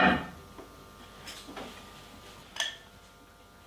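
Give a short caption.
A spoon scraping and knocking against a mixing bowl as cake batter is scraped into a metal baking tin: scattered clinks and knocks.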